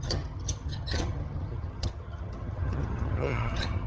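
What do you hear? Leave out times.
Hand work on a motorcycle muffler joint: scattered light metal clicks and scrapes as the petals of a new exhaust seal are spread and worked into place.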